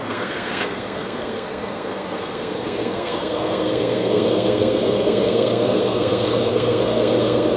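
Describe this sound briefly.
Nilfisk VHT437EXP three-phase continuous-duty explosion-proof industrial vacuum running steadily, sucking granulated sugar off the floor through its hose nozzle.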